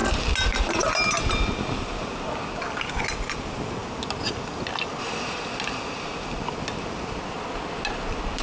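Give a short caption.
Stainless steel billy can and its lid clanking.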